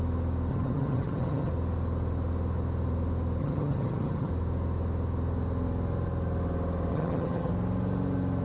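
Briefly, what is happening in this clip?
Cirrus SR20's single piston engine and propeller droning steadily in flight, a deep hum with several steady tones over it.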